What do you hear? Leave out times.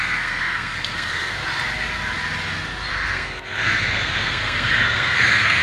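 A crowd of crows cawing continuously, many calls overlapping.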